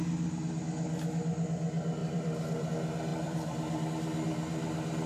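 Ford Crown Victoria's 4.6-litre V8 idling steadily, warm, heard from the exhaust tailpipe.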